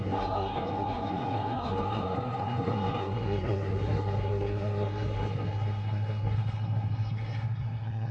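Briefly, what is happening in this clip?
Indian Railways diesel locomotive hauling passenger coaches past: a steady low engine throb over the rumble of wheels on the track.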